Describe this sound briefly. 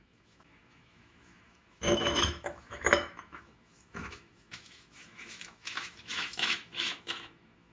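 Rusted steel pliers clamped in a vise being scraped by hand to remove rust.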